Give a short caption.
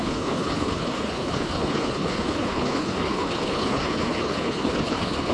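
River water pouring over a low-head dam and churning in the pool below: a steady rushing with no breaks.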